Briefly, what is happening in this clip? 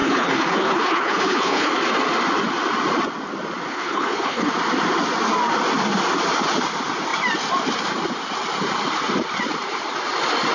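Dump truck's engine running while its raised tipper body empties a load of soil and rock, the dirt sliding and tumbling out onto the pile.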